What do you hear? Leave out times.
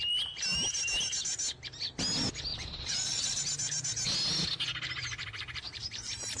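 A loud, dense chatter of many small songbirds calling over one another, with rapid chirps, trills and whistled glides.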